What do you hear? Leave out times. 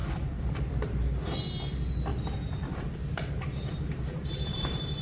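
Cardboard packaging being handled: a white inner box is slid and pulled out of a cordless drill's outer carton and its flaps are opened, with scattered scrapes and knocks. A steady low hum runs underneath.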